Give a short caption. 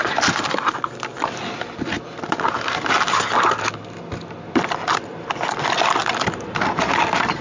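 Foil trading-card packs crinkling and rustling as they are pulled by hand from a cardboard box and stacked, with irregular clicks and scrapes of cardboard.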